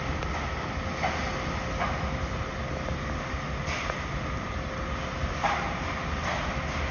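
An MRT train running on an elevated rail line: a steady low rumble with a faint steady hum and light clicks at irregular intervals.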